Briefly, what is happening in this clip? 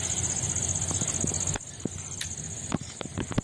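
Waterside ambience: a steady high insect drone.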